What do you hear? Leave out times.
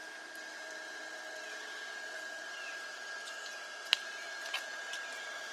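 Steady whooshing hiss of the electric blower fans that keep inflatable Halloween lawn decorations up, with a thin steady high whine.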